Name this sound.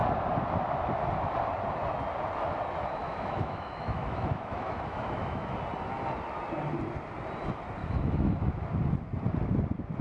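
crowd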